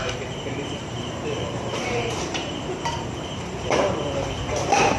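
Crickets chirping steadily, with two sharp racket strikes on a badminton shuttlecock about a second apart near the end; the second strike is the louder.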